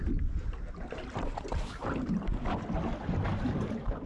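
Water slapping and knocking irregularly against the hull of a small boat on a choppy sea, with wind rumbling on the microphone.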